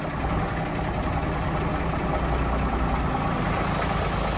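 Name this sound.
tractor engine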